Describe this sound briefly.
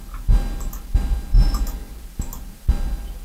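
Computer mouse and keyboard clicks, about six spaced irregularly, over faint low room noise.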